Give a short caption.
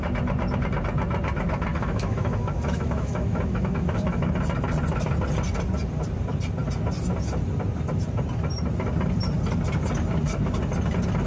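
Engine running steadily at a constant speed, with a fast, even clatter.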